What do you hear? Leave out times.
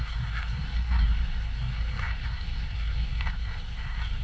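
Concrete pump truck running: a steady low engine rumble.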